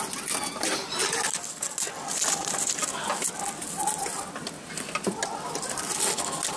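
Clear plastic wrap crinkling and crackling in irregular bursts as it is peeled and pulled off a steel sword blade.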